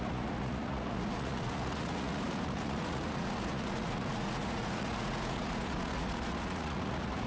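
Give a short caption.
Race car engine heard from inside the car at racing speed, loud enough to overload the recording.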